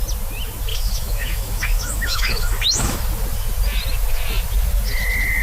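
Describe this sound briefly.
Birds chirping and twittering faintly, many short high calls.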